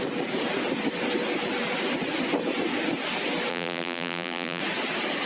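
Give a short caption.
Steady loud rush of air from large pedestal fans and the cooling fans of racked variable-frequency drives in an electrical control room, with a faint steady hum underneath.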